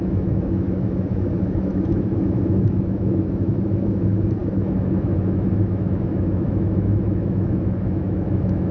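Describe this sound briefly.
Steady in-cabin noise of a car cruising at highway speed: a low, even engine drone over tyre and road rumble.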